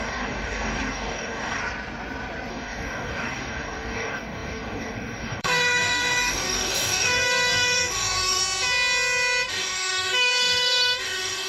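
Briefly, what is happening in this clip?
Eurocopter EC135 trauma helicopter flying overhead, a steady rotor and turbine drone whose pitch slowly bends as it circles.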